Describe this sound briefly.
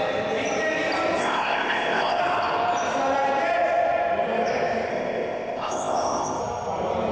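Basketball being dribbled on a hardwood court, its bounces echoing in a large sports hall, mixed with players' shouts and calls during live play.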